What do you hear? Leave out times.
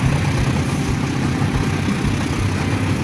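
Diesel locomotive sound: a steady engine rumble.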